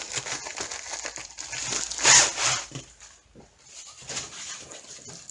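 Thin plastic packaging crinkling and rustling as it is handled and a rolled canvas is slid out of it, with a louder rustle about two seconds in.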